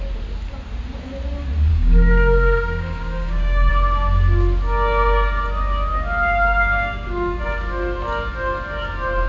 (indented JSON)
{
  "title": "vianden, grand rue, fanfare from the castle",
  "date": "2011-08-09 16:24:00",
  "description": "In the morning time. Walking up the cobblestone street at the medieval festival weekend of the town. The fanfare sound coming from the caste.\nVianden, Hauptstraße, Fanfare vom Schloss\nMorgens. Auf dem Weg hinauf zum Mittelalterfestival der Stadt. Die Fanfare erklingt aus dem Schloss.\nVianden, rue principale, fanfare du château\nLe matin. En chemin vers le festival médiéval de la ville. Le son de la fanfare en provenance du château.\nProject - Klangraum Our - topographic field recordings, sound objects and social ambiences",
  "latitude": "49.93",
  "longitude": "6.20",
  "timezone": "Europe/Luxembourg"
}